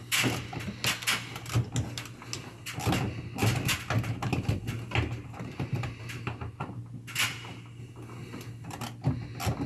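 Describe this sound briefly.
Irregular clicking, tapping and rattling of hands working plastic and metal parts around the PCM at the firewall of a truck engine bay.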